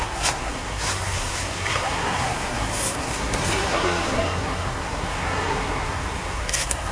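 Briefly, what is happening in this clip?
Steady low room hum with a few light clicks and taps from a tablet and a paper card being handled.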